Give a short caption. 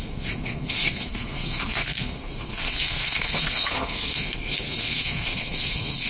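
Sheets of paper rustling and sliding on a desk as pages are handled and swapped.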